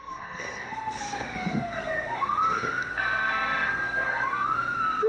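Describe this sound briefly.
A dog howling at a wailing siren.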